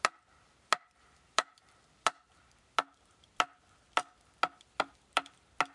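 A wooden club striking the back of a hatchet head, driving the blade down to split the top of an upright wooden stake: about eleven sharp knocks, roughly one every two-thirds of a second and quicker toward the end, each with a short ring.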